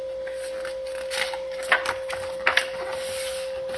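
Pages of a paperback picture book being turned, giving a few short paper rustles about one and a half, two and nearly three seconds in, over a steady background tone.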